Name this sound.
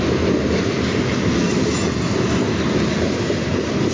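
freight train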